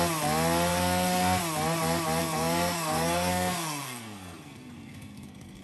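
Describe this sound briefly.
Husqvarna 541 two-stroke brush cutter engine revving at high speed, its pitch rising and falling with the throttle.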